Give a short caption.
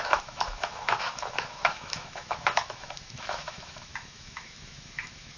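Plastic straw stirring ice in a plastic iced-drink cup.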